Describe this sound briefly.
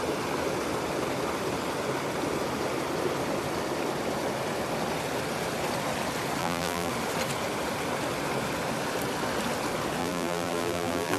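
A shallow rocky stream running steadily over a small cascade, a constant rush of water.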